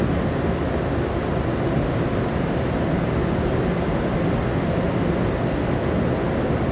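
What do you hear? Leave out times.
Car ferry underway: a steady low engine drone under an even rushing noise.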